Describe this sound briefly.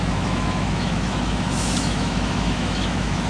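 Road traffic at an intersection.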